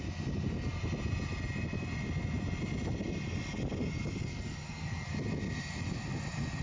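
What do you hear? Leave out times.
Airbus A320-family airliner taxiing past on its twin jet engines, a steady loud rush.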